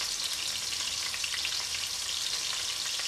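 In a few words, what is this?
frying onion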